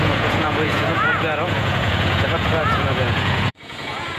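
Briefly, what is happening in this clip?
A man talking over the steady idling of an auto-rickshaw engine.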